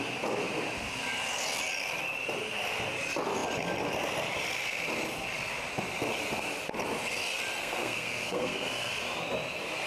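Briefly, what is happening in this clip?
Several electric radio-controlled mini cars racing on a carpet track: a high motor whine that wavers up and down as the cars speed up and brake, with scattered sharp clicks and knocks.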